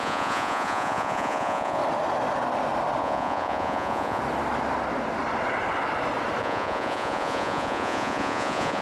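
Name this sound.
jet engine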